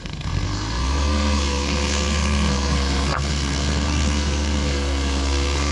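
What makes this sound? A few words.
engine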